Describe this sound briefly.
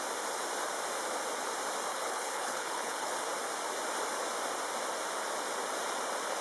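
A waterfall and shallow stream running over rocks: a steady, unbroken rush of water.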